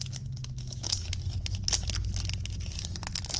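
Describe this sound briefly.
Crinkling and crackling of plastic trading-card packaging as cards and packs are handled, in a quick irregular series of sharp crackles.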